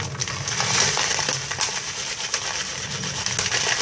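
Dry rolled oat flakes rustling as they are scooped into a cup, with a few light clicks of the cup.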